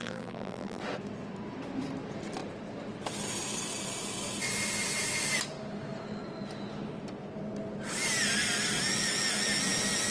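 Handheld power nutrunner tightening bolts on a BMW S1000RR engine: it whirs twice, for about two to three seconds each time, and each run stops suddenly with a click. A few light clicks and knocks of parts come before the first run.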